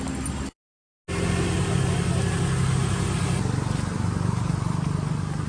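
Steady low hum of a motor vehicle's engine running. It cuts out for about half a second just before the one-second mark, then resumes a little louder.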